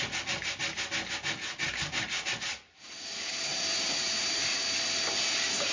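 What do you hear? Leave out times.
Rapid scraping and rubbing strokes on the boat's wooden floor frames as dirt is worked loose by hand.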